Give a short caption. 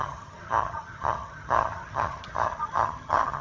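Steam exhaust chuffs from the Zimo MX648R sound decoder and small 20×20×10 mm speaker in an O gauge Peckett saddle tank model, playing Digitrains' Peckett sound file.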